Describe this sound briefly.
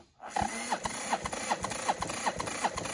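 Harley-Davidson Sportster 883's air-cooled Evolution V-twin being cranked over on its starter without firing, for a compression test with a gauge screwed into a spark plug hole.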